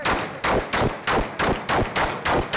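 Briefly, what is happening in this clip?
Kalashnikov-type rifles fired into the air on full automatic, very loud and close.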